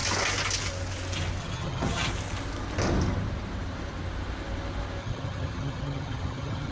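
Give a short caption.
Komatsu PC200 hydraulic excavator at work: its diesel engine runs steadily under a faint steady whine.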